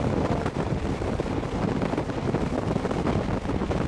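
Wind buffeting the microphone, mixed with the steady road noise of a vehicle driving along.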